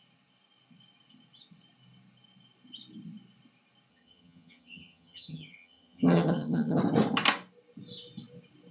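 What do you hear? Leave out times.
Birds chirping faintly over a low background rumble.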